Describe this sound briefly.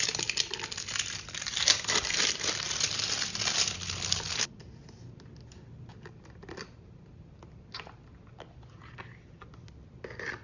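Plastic wrapping on a tub of soothing gel being handled and torn off by hand: scattered light clicks and rustles.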